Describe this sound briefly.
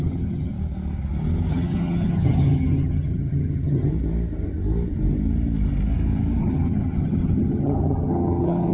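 Mazda RX-7 rotary engines revving as the cars pull away, the pitch climbing and falling with several blips of the throttle over a low engine rumble.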